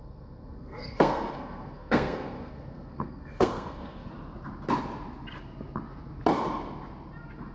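Tennis rally: a ball struck back and forth with rackets and bouncing on the court, five loud, sharp pops with fainter knocks between them, each echoing in the large indoor hall.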